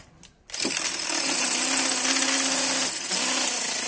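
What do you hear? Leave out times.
WAP K21 21 V cordless drill-driver boring into a concrete block with a 10 mm masonry bit, running in long bursts with short pauses between, its motor pitch sagging a little under load. Progress through the concrete is slow, which the owner thinks is down to the bit being very old.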